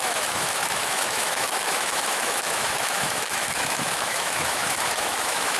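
A mass of racing pigeons taking off together from a transporter lorry at release: the wings of many birds flapping at once make a steady, crackling noise dotted with small clicks.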